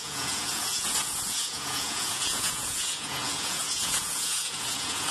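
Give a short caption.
Rotary premade-pouch filling and sealing machine running: a steady hiss with faint, regularly repeating clacks from its working stations.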